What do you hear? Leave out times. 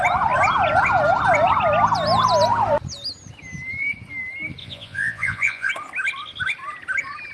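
Fire engine siren in a fast yelp.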